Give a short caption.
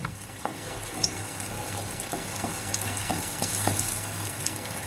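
Chickpea-flour batter and diced courgette frying in oil in a non-stick pan: a steady sizzle. A wooden spoon stirs and spreads the batter.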